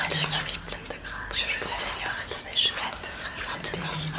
Some people praying into the "Abbaye de La Cambre" in Brussels, Belgium.
They are praying "Je vous salut Marie" (in French).
Sound recorded by a MS setup Schoeps
Microphone CCM41+CCM8
Sound Devices 302 mixer
MS is encoded in STEREO Left-Right
recorded in Brussels in 2008